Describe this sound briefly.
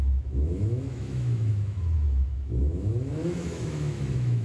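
Subaru Legacy 2.0GT (BP5) turbocharged EJ20 flat-four, breathing through an aftermarket FGK / Fujitsubo Super R exhaust.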